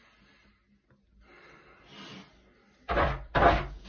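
A person taking slow deep breaths, two soft breaths about two seconds apart, to calm down before a septum piercing. About three seconds in, louder rustling and rubbing right against the microphone.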